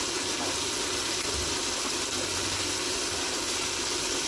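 Onion-tomato masala sizzling gently in oil in a pressure cooker pot: a steady soft hiss with a few faint pops.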